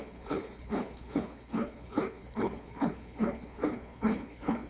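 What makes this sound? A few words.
model train sound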